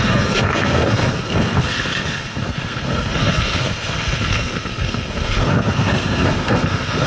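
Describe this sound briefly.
Sea waves washing against shore rocks, with wind buffeting the microphone.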